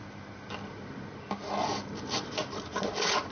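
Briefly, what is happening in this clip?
Scattered scraping and rubbing strokes of hand work on metal.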